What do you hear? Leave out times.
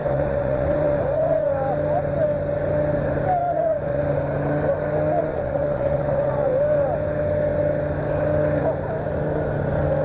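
Arctic Cat Panther 570 snowmobile's two-stroke twin engine running under steady throttle while the sled carves circles in snow with two riders aboard.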